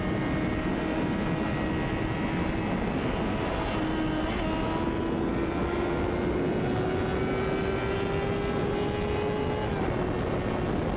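Yamaha FZ6's inline-four engine running at speed, its pitch climbing slowly as the motorcycle accelerates, then dipping about nine and a half seconds in. Wind and road noise rush underneath.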